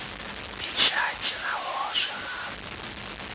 Speech > Solo speech
mystical sound, Stamp applied